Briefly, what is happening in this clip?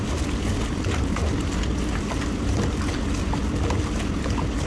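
Wet squelching and clicking of a plastic-gloved hand mixing chicken pieces into a yoghurt marinade in a stainless steel bowl, in irregular squishes over a steady low hum.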